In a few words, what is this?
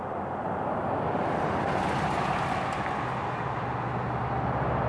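road vehicle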